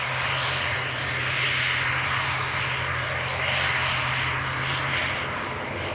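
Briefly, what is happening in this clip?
Twin Pratt & Whitney PW127 turboprop engines of an ATR 72-500 airliner running steadily as the aircraft taxis.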